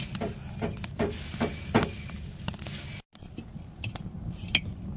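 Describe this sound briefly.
Dry straw and brushwood crackling and popping as it catches and burns in the firebox of a clay outdoor stove.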